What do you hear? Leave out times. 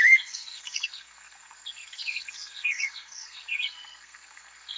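Small songbirds chirping and singing: scattered short chirps.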